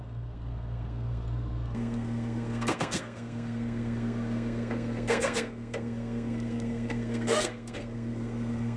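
Makita cordless drill driving screws to fasten the blower motor assembly into its housing. A steady motor whine sets in about one and a half seconds in and runs on, with four short sharp sounds as screws are driven home.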